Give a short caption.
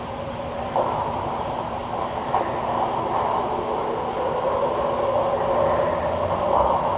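Soundtrack of a film clip playing through a netbook's small built-in speakers.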